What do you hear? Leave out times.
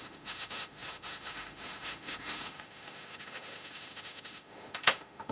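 Paper tissue rubbing and crinkling against the metal handles and head of an old manual hair clipper as they are wiped clean, faint and scratchy. Three light knocks come through it, two of them ringing briefly.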